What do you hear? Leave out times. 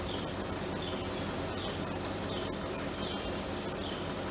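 A steady, high-pitched buzz of summer insects, faint.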